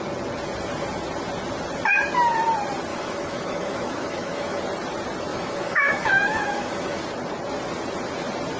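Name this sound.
cat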